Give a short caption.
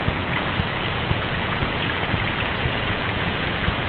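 Steady rush of water splashing from a pool waterfall.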